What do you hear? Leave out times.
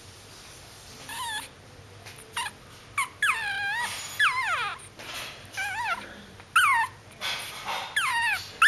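Maltese puppy giving a string of short, high-pitched yips and whines, each one dropping in pitch.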